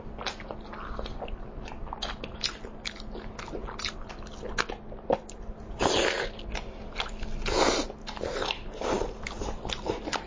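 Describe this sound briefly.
Close-up eating sounds of pork being bitten, torn and chewed.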